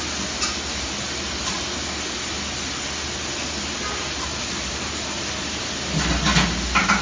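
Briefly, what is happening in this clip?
Food frying in a pan on a gas stove: a steady, even sizzle.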